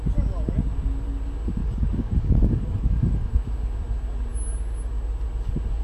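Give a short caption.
Indistinct voices talking in short bursts over a steady low rumble, heard from inside a stationary car.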